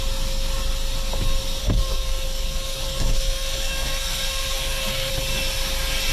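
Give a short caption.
ThisWorx 106 W handheld car vacuum running with a steady whine and suction rush as its hose nozzle is worked over interior trim.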